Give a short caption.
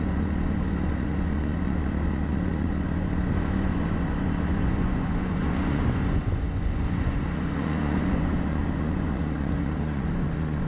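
Royal Alloy GT150 scooter's 150 cc single-cylinder engine running under way, with wind and road noise.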